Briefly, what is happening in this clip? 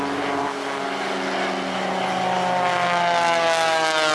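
Christen Eagle aerobatic biplane's engine and propeller running hard overhead. The engine note slides down in pitch as the plane passes.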